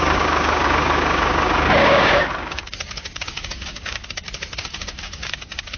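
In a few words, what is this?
tractor engine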